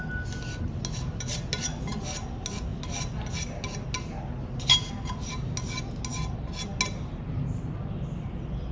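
A pot and utensil clinking and scraping against a ceramic plate as creamy noodles are slid out of the pot: a short ring at the start, then a run of light scrapes and taps, with a sharper knock about halfway through and another near the end.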